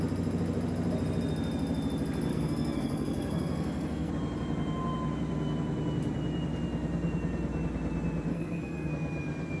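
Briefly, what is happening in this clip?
Samsung front-loading washing machine running, its drum and motor giving a loud rumble with a whine that falls steadily in pitch as the drum slows.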